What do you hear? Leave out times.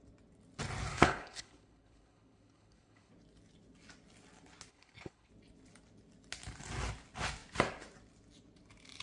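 A kitchen knife slicing through raw cabbage onto a wooden cutting board: a handful of separate crisp cutting strokes, with the cabbage leaves rustling and tearing as the pieces are pulled apart.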